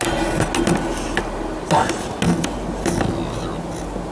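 A quick run of sharp taps and knocks on metal railings, about nine in the first three seconds, some followed by a short ring.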